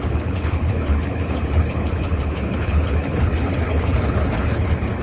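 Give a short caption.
Cab sound of an X class diesel-electric locomotive under way: a steady low engine rumble with wheels clicking over rail joints and pointwork.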